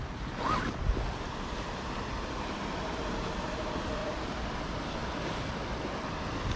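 Wind buffeting the microphone: a steady rushing rumble, with a brief knock about half a second in.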